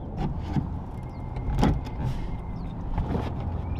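Plastic carpet retaining tabs being pried out of a car's rear deck trim: a few scattered clicks and knocks, the sharpest just under two seconds in, over a steady low hum.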